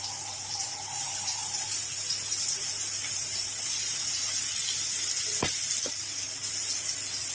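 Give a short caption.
Chopped onion, capsicum and tomato sizzling in oil in a metal kadai.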